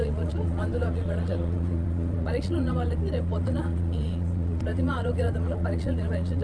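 A woman speaking, over a steady low hum; both cut off abruptly about half a second before the end.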